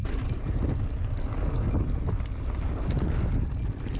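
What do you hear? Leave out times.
Mountain bike riding down a rocky dirt singletrack: the bike and its handlebar bags rattle and clatter over the bumps while the tyres crunch on dirt.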